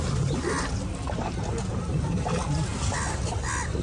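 Water sloshing around a rowboat, with short distant voices now and then.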